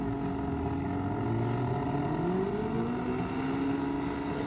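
Drag-racing motorcycle engines revving at the starting line, their pitch climbing about two seconds in and then holding high.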